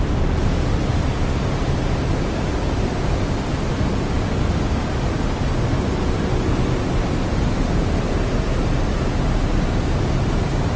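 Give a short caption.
Steady rushing noise, even and unbroken, strongest in the low end, from a noise track in a multitrack audio project.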